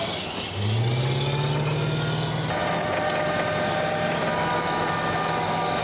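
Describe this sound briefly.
Tracked amphibious armoured vehicle's engine running.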